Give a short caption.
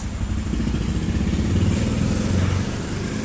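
A motor vehicle engine passing by.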